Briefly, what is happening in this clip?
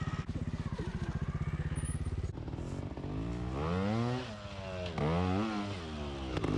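Trials motorcycle engines revving under load on a steep rocky climb.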